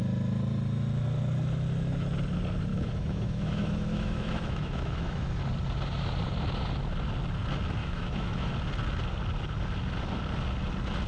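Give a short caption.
Honda VFR800F's V4 engine running on the open road, its pitch rising and falling with throttle and gear changes.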